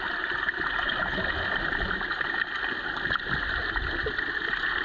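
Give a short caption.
Water sloshing, gurgling and splashing, heard through a GoPro's microphone while snorkelling.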